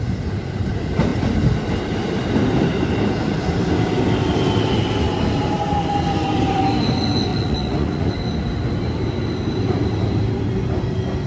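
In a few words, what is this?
electric train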